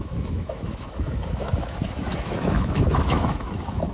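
Jeep Wrangler crawling slowly over loose rocks: a low engine rumble under the crunch and knock of tyres rolling over stones.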